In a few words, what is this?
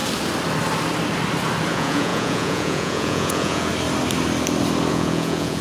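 vehicle engine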